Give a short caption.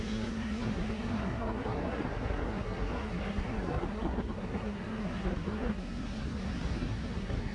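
BMW S1000RR inline-four engine running at steady cruising revs.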